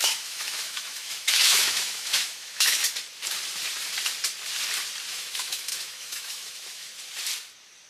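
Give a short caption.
Dry bamboo leaves and twigs crackling and snapping underfoot as someone moves through the undergrowth.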